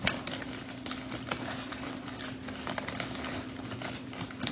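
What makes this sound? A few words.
plastic bag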